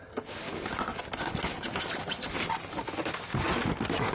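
Rubbing and scraping of polystyrene foam packaging against a plastic Huina RC excavator as it is tugged out of its box insert, with heavier scraping near the end; the model will not come free because its bucket is caught in the foam.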